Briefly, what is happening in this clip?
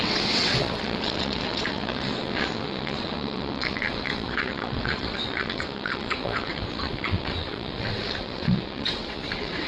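A person chewing food with the mouth close to the microphone: small wet clicks and smacks throughout.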